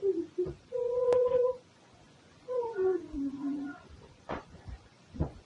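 A girl's voice humming wordless notes: a short falling note, a steady held note, then a longer note sliding down in pitch. A few soft knocks follow near the end.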